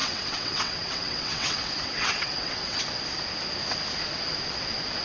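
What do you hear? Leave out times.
Steady hiss of rain on tent fabric with a continuous high insect trill, cricket-like, and scattered sharp clicks and taps.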